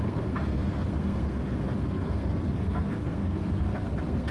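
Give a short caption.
Indesit IDC8T3 condenser tumble dryer running with its door open: a steady motor and drum rumble with a low hum as the clothes tumble.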